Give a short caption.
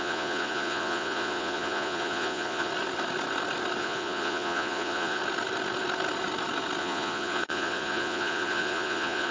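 CNC milling machine spindle running a 1.8 mm slot drill through a metal mould plate, cutting the flanges: a steady machining whine over dense cutting noise.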